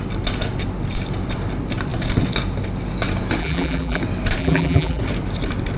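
Light metallic clicks and scrapes of aluminium brackets and a length of aluminium extrusion being handled and slid into place against the channel, with a sharper knock about four and a half seconds in.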